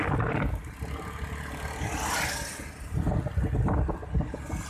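Wind buffeting the microphone and engine and road noise from a moving motorcycle, with a brief swell of rushing noise about two seconds in.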